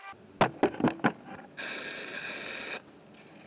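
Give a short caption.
Metal clicks and scrapes in quick runs as tools work at rusted brake caliper mounting bracket bolts.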